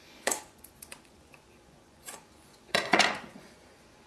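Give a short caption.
Irregular clicks, knocks and light clatter of a screwdriver and small plastic and metal radio parts being handled on a wooden workbench.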